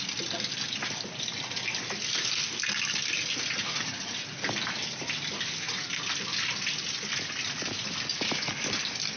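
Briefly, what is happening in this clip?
Rainwater running and dripping off a parked truck's body, a steady splashing hiss scattered with many small taps of drops.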